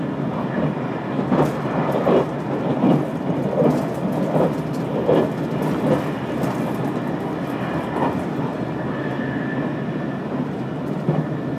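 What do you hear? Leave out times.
Limited express train running on the Yosan Line, heard from inside the passenger car: a steady low rumble with frequent irregular knocks from the wheels on the track.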